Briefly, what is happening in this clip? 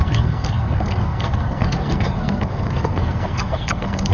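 Close-miked chewing of raw shrimp: a continuous run of many small wet mouth clicks, with no break.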